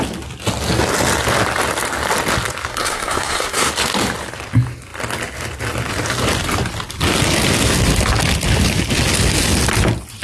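Crinkling and rustling of packaging as someone rummages through craft supplies for bottle-brush fir trees, in two stretches, the second louder, with a sharp tap about three and a half seconds in.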